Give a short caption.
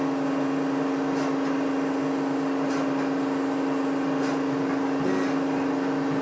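Roperwerk Webo Turn WT400 CNC lathe running with a steady mechanical hum.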